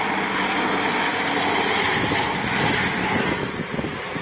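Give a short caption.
Helicopter hovering low over the water: a steady rotor drone with a constant high turbine whine.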